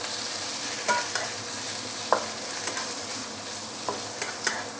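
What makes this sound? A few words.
frying food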